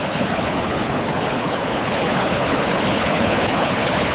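Lake Huron surf: waves breaking and washing on the shore below, a steady, even rushing.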